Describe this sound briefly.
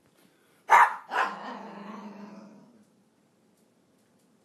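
Dog barking: three quick barks.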